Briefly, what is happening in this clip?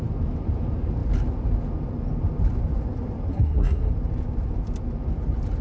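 Steady road noise inside a moving car's cabin: a low tyre and engine rumble.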